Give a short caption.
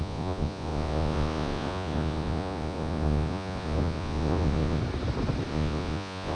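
Strong wind buffeting the camera microphone in uneven gusts, a heavy low rumble, over the steady wash of breaking ocean surf.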